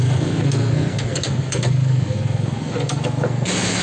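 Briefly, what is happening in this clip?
A steady low mechanical hum under an even hiss, with scattered light clicks and knocks.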